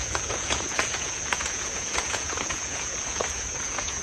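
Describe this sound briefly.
Steady high-pitched drone of insects.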